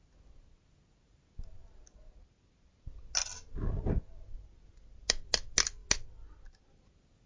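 Metal hand tools handled at a workbench: a soft knock and a scraping rustle, then four sharp metallic clicks in about a second as yellow-handled cutters work at a stuck nozzle on a hot air rework gun.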